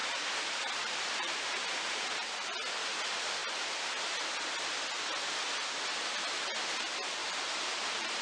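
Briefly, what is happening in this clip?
Small waterfall pouring into a rock pool: a steady, even rush of falling water.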